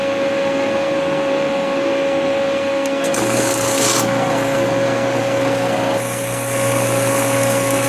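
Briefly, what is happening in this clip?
Robinair Cooltech 34134Z A/C recovery machine running its newly fitted vacuum pump, a steady mechanical hum, as it pulls the vehicle's air-conditioning system into vacuum.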